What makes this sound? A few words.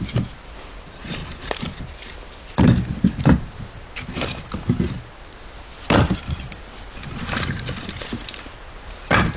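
wood knock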